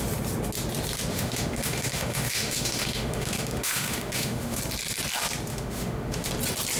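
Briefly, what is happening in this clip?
The foil wrapper of a baseball card pack crinkling and crackling as it is pulled from the box and torn open by hand, with irregular rips and rustles.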